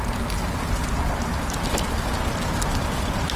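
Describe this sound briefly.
A bicycle rolling along: a steady low rumble of tyres and wind on the microphone, with scattered light clicks and rattles from the wicker basket and its wire cage.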